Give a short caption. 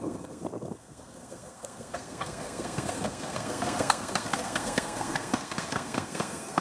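15-inch-gauge steam locomotive Whillan Beck moving slowly through the station while shunting its coaches, its wheels clicking and clattering over the pointwork.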